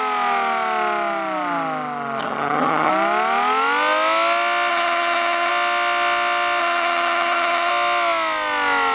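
Homemade wooden air raid siren with a two-layer vaned rotor spun by an electric motor, wailing loudly. Its pitch falls for about three seconds, rises again, holds steady, then starts to fall near the end as the rotor slows.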